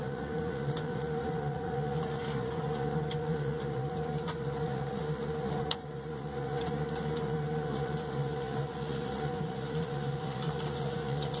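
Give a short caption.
Steady cabin noise inside a Boeing 787-8 airliner during taxi: the engines at idle and the air systems give a constant low hum with several steady whining tones.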